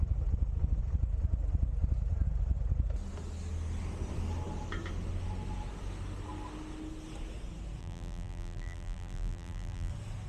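Motorcycle engine idling with a low, pulsing rumble. About two and a half seconds in it cuts to a steadier hum and hiss of a petrol pump dispensing fuel through the nozzle into the motorcycle's tank, with a short high beep near the end.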